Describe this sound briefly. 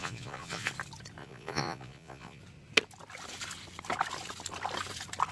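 Steel wool scrubbing a wet plastic bottle with splashing water, in many quick scrapes and crinkles: the oily outside of the bottle is being rinsed clean before soaping.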